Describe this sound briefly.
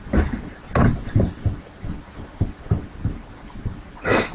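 Irregular soft knocks and thumps with a few sharper clicks.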